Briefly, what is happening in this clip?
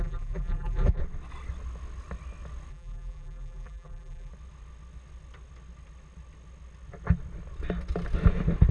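Footsteps, thumps and knocks of a person stepping onto a Piper low-wing plane's wing walk and climbing in through the cabin door, carried through the wing to the microphone.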